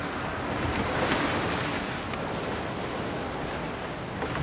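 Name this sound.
wind and waves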